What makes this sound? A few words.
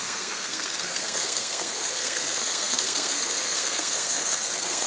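stream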